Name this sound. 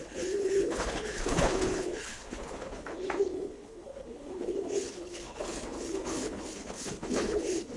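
pigeon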